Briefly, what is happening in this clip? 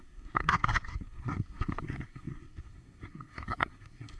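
Footsteps crunching in snow, an irregular run of sharp crunches and scuffs, with rustling and knocking of the body-mounted camera as the walker moves.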